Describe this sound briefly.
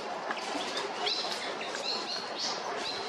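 Small birds chirping faintly over a steady outdoor hiss.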